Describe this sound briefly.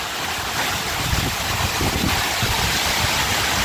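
Steady rushing noise of strong storm wind through trees, with gusts buffeting the microphone.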